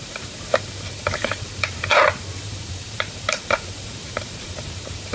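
Small screwdriver clicking and scraping on a screw and the plastic underside of a Dell XPS M1210 laptop: scattered light clicks, the loudest a short scrape about two seconds in.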